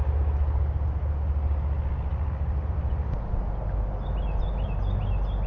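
Outdoor field ambience with a steady low rumble and hiss, and a songbird singing a short phrase of quick high notes twice: once just at the start and again about four and a half seconds in.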